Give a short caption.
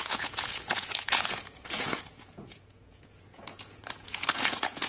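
Foil wrapper of a Topps Platinum trading-card pack crinkling and tearing as it is ripped open by hand.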